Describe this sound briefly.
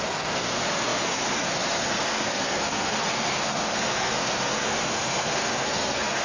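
Heavy rain falling steadily, splashing on a swimming pool and on wet paving.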